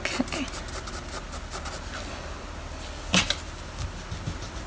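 Graphite pencil scratching faintly on sketchbook paper in short strokes, with one soft knock a little over three seconds in.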